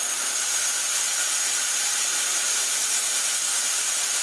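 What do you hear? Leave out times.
Home-made 2x72 belt grinder, driven by a salvaged 4 hp air-compressor motor, running loud with a steady hiss and a high whine from the belt.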